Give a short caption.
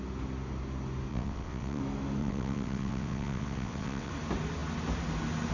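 ScotRail Class 170 Turbostar diesel multiple unit passing close along the platform, its underfloor diesel engines humming.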